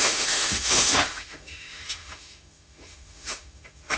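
Clear plastic bag rustling and crinkling as it is handled, loudest for about the first second. It then goes quiet apart from a few light taps and clicks.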